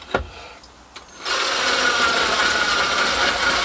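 Ryobi cordless drill running steadily with a self-centring drill bit, starting about one and a half seconds in after a single click.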